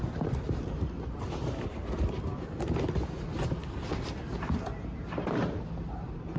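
Cardboard being handled as a product box is slid out of a corrugated shipping carton: irregular scrapes, rustles and knocks of card on card, the loudest knock about five seconds in.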